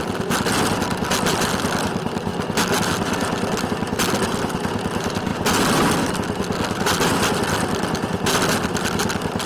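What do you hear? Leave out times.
Small engine of a rail motorcar (speeder) running steadily with a fast rattle as it travels along the track.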